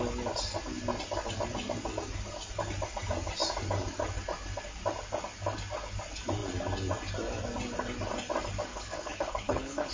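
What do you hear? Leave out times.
A man softly singing wordless held notes, singing in tongues: a few short notes early.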